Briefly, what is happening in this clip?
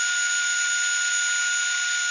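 Round column milling machine running steadily, its homemade fly cutter spinning and taking a light facing cut across a cast iron Cummins 5.9 exhaust manifold. The sound holds several constant tones.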